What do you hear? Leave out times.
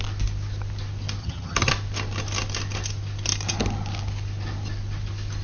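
Small screwdriver working the tiny screws of an aluminium phone bumper case, with scattered light metallic clicks and taps as the frame pieces are handled.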